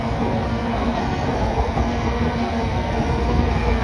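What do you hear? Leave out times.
Trains passing at speed, wheels on rail.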